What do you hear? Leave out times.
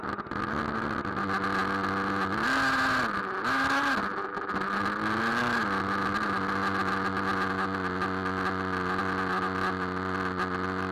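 Traxxas Nitro Rustler's small two-stroke nitro engine idling.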